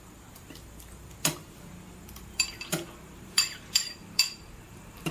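Metal spoon clinking against a ceramic bowl while scooping noodles, about seven light clinks with a short ringing tone.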